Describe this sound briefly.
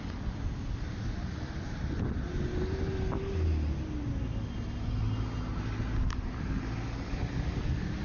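Road traffic at a busy city junction.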